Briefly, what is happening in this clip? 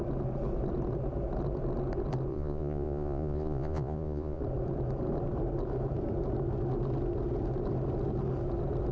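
Steady rumble of bicycle tyres rolling over a gravel road, with wind on a bike-mounted camera's microphone.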